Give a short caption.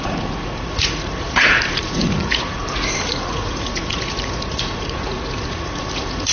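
Fork and spoon stirring and lifting a plate of fried instant noodles: scattered soft wet squelches.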